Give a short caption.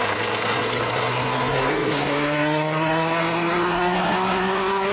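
Car engine heard from on board, accelerating through the gears: its pitch climbs, drops at each gear change, and climbs again, several times over.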